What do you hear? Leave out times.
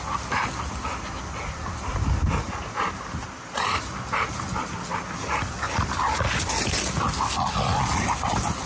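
Young American Bully dogs play-fighting: dog vocal sounds and scuffling come in short, irregular bursts.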